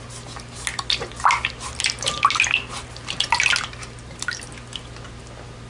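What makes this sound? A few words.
water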